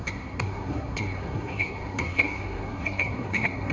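Dry-erase marker squeaking on a whiteboard as characters are written: a string of short high squeaks, one per stroke, with light taps as the tip meets the board.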